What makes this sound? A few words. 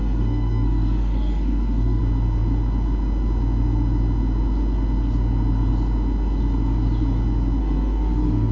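hum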